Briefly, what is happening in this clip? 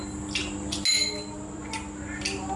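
Spoon clinking against bowls and plates while eating: a run of sharp clinks, some with a short ringing tone.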